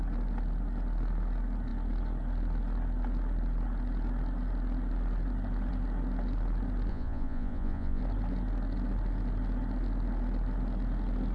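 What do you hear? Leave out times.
ATV engine running steadily while the machine rides along a dirt trail, loud, with a deep low rumble.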